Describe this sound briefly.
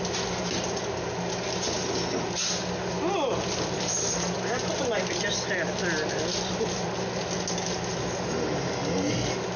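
A kitchen knife chops leafy greens on the counter with scattered sharp clicks.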